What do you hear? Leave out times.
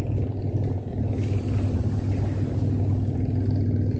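Low, steady engine drone at a constant speed.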